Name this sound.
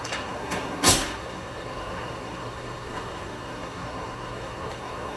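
hand tools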